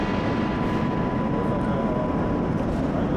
Frankfurt (Main) Hauptbahnhof, Gleiszugang - 27. März 2020 Gleiszugang
The station is not very busy. Some workers of Deutsche Bahn are discussing stuff, there seems not much to do. People pass by, a beggar is asking for money, trains are arriving and leaving. The pigeons are still there and people - but only once - run to catch a train. But again it is quite quiet.
Hessen, Deutschland, March 2020